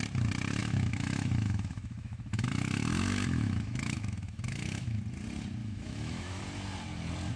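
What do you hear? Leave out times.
ATV engine revving hard and easing off again and again as the quad churns through deep mud.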